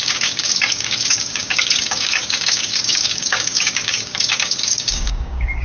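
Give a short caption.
Battered cauliflower florets deep-frying in hot oil.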